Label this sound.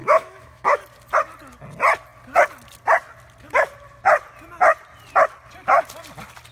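dog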